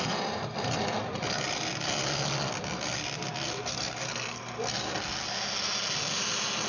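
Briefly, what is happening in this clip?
Bandsaw cutting thin aluminum sheet: the blade makes a steady, high-pitched rasping hiss over the hum of the saw's motor. The cutting noise eases briefly a few times as the sheet is fed.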